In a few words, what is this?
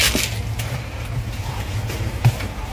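fabric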